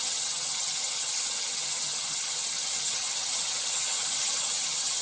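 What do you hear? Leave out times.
Thin slices of meat sizzling steadily in a frying pan of sauce, stirred with chopsticks: a constant high hiss.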